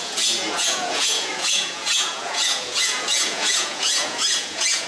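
Metal spatulas scraping on a flat-top griddle in a steady rhythm, about three strokes a second, over crowd chatter.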